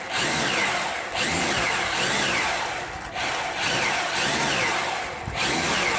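Syma X8C quadcopter's motors and propellers revving up and down in repeated surges, about one a second, each a rising then falling whine as the throttle stick is pushed up and let back with the drone sitting on the ground.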